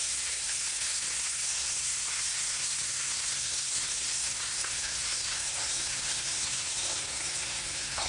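Marinated chicken leg pieces sizzling as they shallow-fry in hot refined oil in a frying pan: a steady frying hiss.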